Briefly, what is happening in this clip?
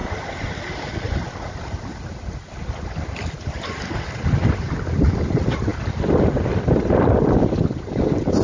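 Wind buffeting the microphone and water rushing along the hull of a Cal 29 sailboat close-reaching in about fifteen knots of wind.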